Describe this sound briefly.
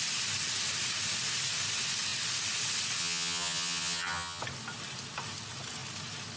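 Asparagus, tofu and onion sizzling in oil in a frying pan while a utensil stirs them, with scattered taps and scrapes of the utensil against the pan.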